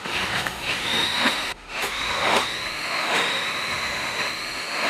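Immersion blender blending a liquid marinade in a glass bowl. Its motor comes on with a steady whine about half a second in, cuts out for a moment, then runs on steadily, with a few short knocks along the way.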